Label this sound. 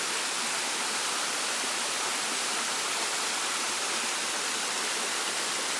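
stream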